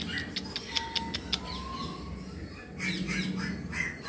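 Birds squawking and chirping, with a quick run of sharp clicks, about six a second, for the first second and a half.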